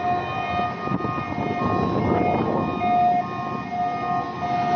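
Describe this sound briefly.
Gantry crane hoisting a heavy load on chains while its warning alarm sounds.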